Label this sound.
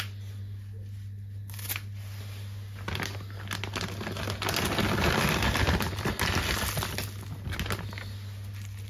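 scissors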